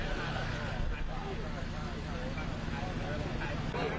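Several people talking in the background over the steady low rumble of idling vehicle engines.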